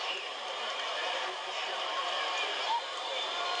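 Football stadium crowd noise: many voices talking and shouting at once in a steady wash.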